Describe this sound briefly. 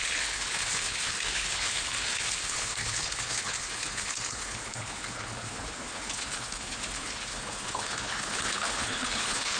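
Fleischmann H0 model trains running on metal track.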